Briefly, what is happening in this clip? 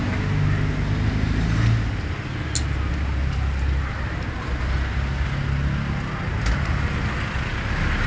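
Street traffic.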